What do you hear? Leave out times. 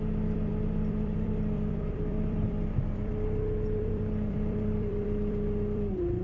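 Tractor diesel engine running steadily at raised revs, driving the hydraulics that tip a loaded trailer while the tractor creeps forward.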